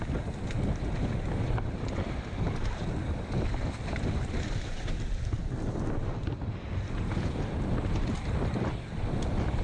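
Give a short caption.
Wind buffeting the microphone of a camera riding a mountain bike fast down a dirt and gravel trail, with the rush of tyres on the ground and many small clicks and rattles from the bike.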